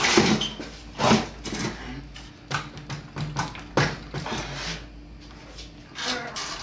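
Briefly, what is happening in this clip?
Wooden boards and slats knocking and rubbing as they are grabbed and shaken, with a few sharp knocks among irregular clatter.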